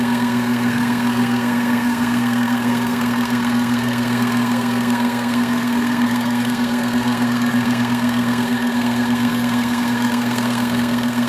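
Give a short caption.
Sears 'Tower' home-movie projector running: a steady motor and fan hum with the fast, even clatter of the film being pulled through the gate.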